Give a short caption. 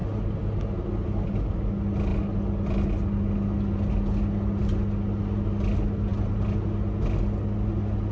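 1993 Subaru Sambar kei truck's 660 cc four-cylinder engine running steadily at cruising speed, heard from inside the cab over tyre and road noise.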